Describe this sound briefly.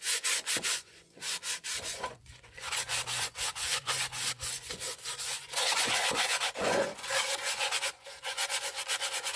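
Sandpaper scrubbing rust off an old iron pot by hand in quick back-and-forth strokes, stopping briefly several times.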